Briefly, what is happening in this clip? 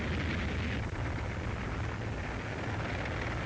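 Battle noise on an old newsreel soundtrack.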